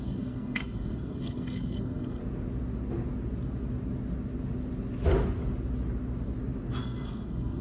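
A metal fork breaks into the crisp batter of a fried cod fillet and clinks against a ceramic plate. A few short crackles and clicks come through, with one louder knock about five seconds in, over a steady low hum.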